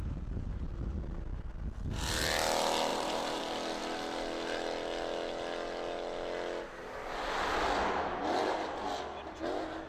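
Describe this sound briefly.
Car engines and exhausts.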